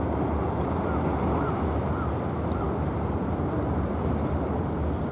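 Steady seaside ambience of wind and sea water, constant and without any distinct event, with a few faint short chirps between about one and three seconds in.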